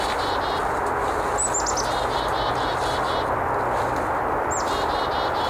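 Black-capped chickadee giving its chick-a-dee call over and over: each call is a short high note followed by a string of buzzy, evenly spaced "dee" notes, heard about three times, over a steady rush of background noise.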